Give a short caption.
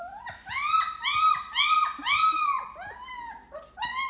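Four-week-old puppies whining and yipping in rapid, high-pitched calls, each one rising and falling.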